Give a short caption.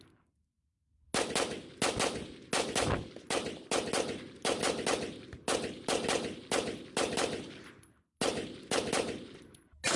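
Radical Firearms MHR AR-15 rifle in 5.56 firing strings of rapid semi-automatic shots, several fast strings separated by short pauses.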